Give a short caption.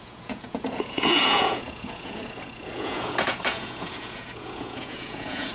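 Blue painter's tape being handled and applied: short rustles of the tape being pulled, torn and pressed onto the wooden cabinet, with a few sharp clicks.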